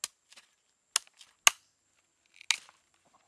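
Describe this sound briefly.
A broad knife blade chopping into a young green coconut's husk and shell.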